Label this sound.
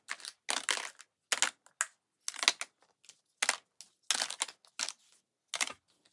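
makeup compacts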